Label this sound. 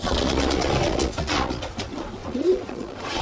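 pigeon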